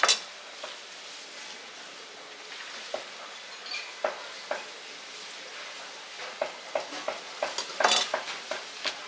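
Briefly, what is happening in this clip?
Butcher's knife working through a pig carcass on a wooden block: wet slicing and scraping along flesh and ribs, with many small irregular clicks of the blade on bone and board.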